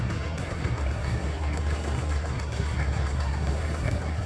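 Custom 1966 Cadillac DeVille's engine running steadily at low speed as the car creeps forward, a low-pitched sound with an even pulse.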